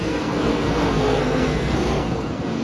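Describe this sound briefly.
Dirt-track stock car engines running as the cars pass on the oval, several engine notes rising and falling together.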